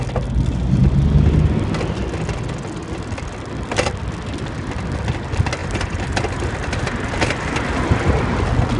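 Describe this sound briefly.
Irregular rattling clicks and knocks, with rolling road noise, from a camera rig shaking as it rolls over a paved path.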